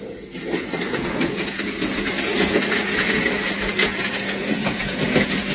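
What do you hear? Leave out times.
Small electric motor of a Bachmann Rheneas model locomotive whirring as it runs with its trucks and box van, over a rapid fine clicking of wheels on the track.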